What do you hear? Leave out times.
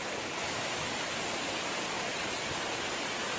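Small waterfall pouring over mossy boulders into a shallow rocky pool: a loud, steady rush of falling and splashing water.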